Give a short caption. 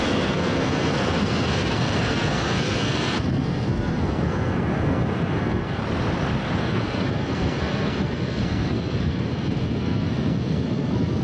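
Wind buffeting the microphone over the wash of surf on a beach, the sound changing abruptly several times.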